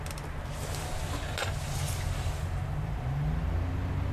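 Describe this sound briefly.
Gloved hands handling and routing cables behind a PC's motherboard tray: rustling with scattered light clicks and knocks of cables and plastic against the steel case.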